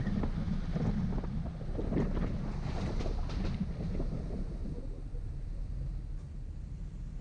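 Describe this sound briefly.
Wind buffeting a hood-mounted camera's microphone over the low rumble of a Hummer H2 driving a rough dirt trail.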